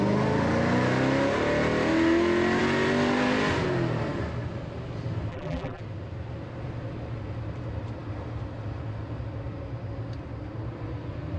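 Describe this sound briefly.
Pontiac GTO's V8 engine running at a low, steady note.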